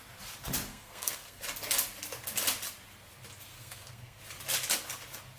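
A plastic snack bag crinkling as it is handled, in irregular clusters of short crackles, over a steady low hum.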